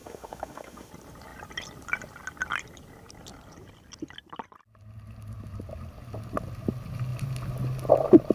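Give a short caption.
Muffled underwater sound picked up by a camera in its housing during a freedive: water moving and gurgling, with many sharp clicks and knocks scattered throughout.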